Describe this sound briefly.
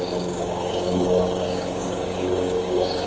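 Weibang walk-behind petrol lawn mowers running steadily while cutting long wet grass.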